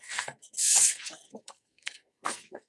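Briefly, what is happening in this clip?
Sheet of patterned paper rustling and scraping as it is slid and lined up on a paper trimmer, in short irregular bursts.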